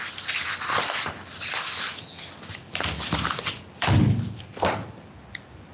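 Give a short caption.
Scattered knocks, thumps and rustling handling noises at uneven intervals.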